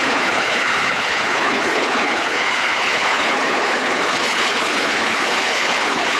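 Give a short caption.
JR Kobe Line electric trains running past the platform at speed: a steady rush of wheels on the rails.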